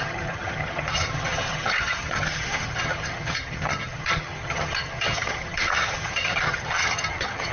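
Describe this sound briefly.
A spatula stirring crabs and squash chunks in a stainless steel pot.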